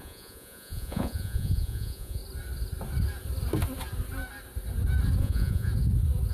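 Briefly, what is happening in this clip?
Wind gusting over the microphone in low rumbles, with sharp knocks of wooden hive boxes and parts being set in place.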